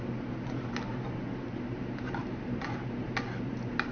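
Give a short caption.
A metal spoon clinks and scrapes against an aluminium sauté pan as sauce is spooned out onto a plate.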